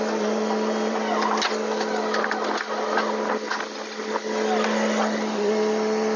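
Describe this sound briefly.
Diesel engine of heavy machinery running steadily, with a few sharp knocks and clanks.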